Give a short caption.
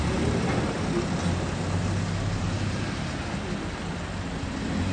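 Steady street traffic noise: engines and tyres of road vehicles passing.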